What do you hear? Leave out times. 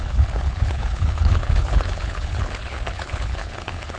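A light patter of drops falling on a fabric pop-up canopy overhead, many small irregular ticks, with wind rumbling on the microphone after a storm.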